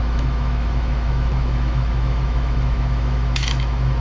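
Steady hum of a Creality Ender 3 Max 3D printer's cooling fans running while its hot end is heated, with a short click about three and a half seconds in.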